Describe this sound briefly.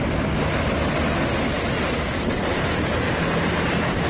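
Steady engine and road noise with wind rush, heard riding close behind a coach bus.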